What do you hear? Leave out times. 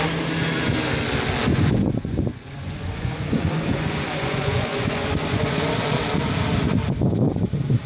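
Multirotor drone's electric motors and propellers spinning up.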